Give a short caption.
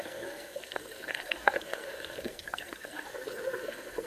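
Muffled underwater sound from a camera held beneath the sea surface while swimming: irregular water swishing and gurgling that swells and fades.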